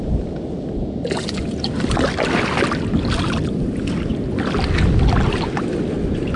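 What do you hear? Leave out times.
Wader boots sloshing and splashing through shallow water over rocks.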